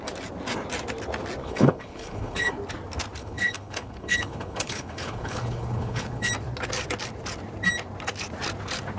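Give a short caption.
Ratcheting torque wrench clicking in quick strokes as cylinder-head nuts on a Mercedes-AMG M156 6.2-litre V8 are drawn down to 55 Nm, the first stage of a three-stage torque sequence.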